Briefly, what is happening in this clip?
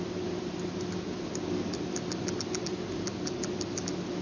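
Small metallic clicks and ticks from a disc detainer pick turning the discs inside a Rosengrens 32A81S safety deposit lock.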